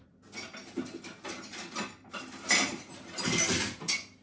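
Kitchen utensils clattering and scraping against dishes in uneven bursts, loudest about two and a half to four seconds in.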